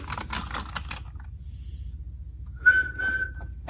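Small plastic-and-metal clicks and rattles for about a second as a die-cast toy engine is pushed along a plastic playset track, then near the end a single steady whistled note lasting about a second, a person imitating the engine's departing whistle.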